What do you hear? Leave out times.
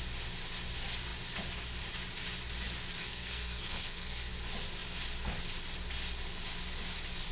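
Food sizzling steadily in a frying pan, with a few sharp clicks of a utensil against the pan.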